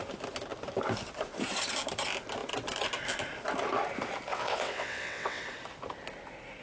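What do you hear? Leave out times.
Clicks, knocks and scrapes of an Amstrad ALT-286 laptop's hard plastic case being handled and its lid opened.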